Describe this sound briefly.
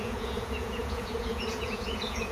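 Honeybee swarm in flight: thousands of bees on the wing, leaving the hive with the old queen, make a steady, dense buzzing hum.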